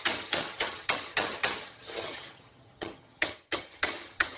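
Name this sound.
hammer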